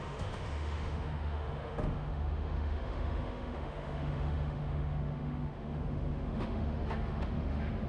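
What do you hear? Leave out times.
Semi truck's diesel engine running at low revs, with the engine note shifting a few times. A few short sharp clicks come through over it.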